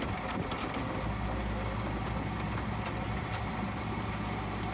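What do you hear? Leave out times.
Herbst Compac mobile soil screener at work: a steady engine drone running throughout.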